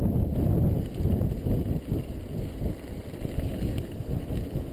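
Mountain bike ridden fast on a gravel forest road, heard from a camera on the bike: a loud, continuous low rumble of wind buffeting the microphone and tyres rolling over gravel.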